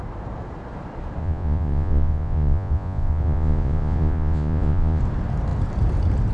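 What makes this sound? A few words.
wind noise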